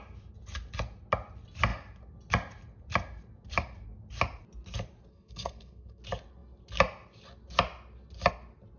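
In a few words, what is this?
knife chopping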